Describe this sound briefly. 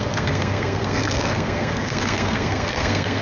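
Heavy demolition machinery running steadily with a low hum.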